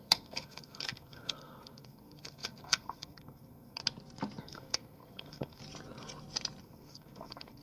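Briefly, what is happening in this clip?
Plastic action-figure parts being handled and fitted together: irregular small clicks and snaps.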